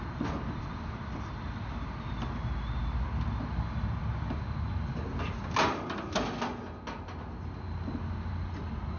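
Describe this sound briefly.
Steady low rumble with a few sharp knocks and clicks as the metal grille and wick adjustment knob of a vintage Sunbeam kerosene heater are handled and the knob is turned down toward off.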